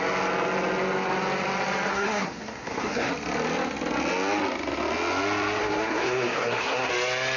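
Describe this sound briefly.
Gasoline engine of a large radio-controlled aerobatic plane in flight, its pitch rising and falling with the throttle through the manoeuvres.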